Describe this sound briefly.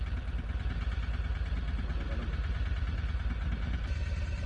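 Outboard motor of a small fishing boat running steadily under way, a constant low engine drone.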